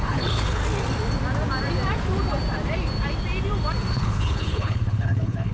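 Steady street traffic, with a constant rumble of engines from passing motorbikes and other vehicles, and voices talking in the background.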